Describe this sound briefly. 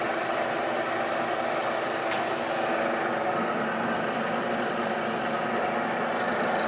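Bridgeport milling machine running.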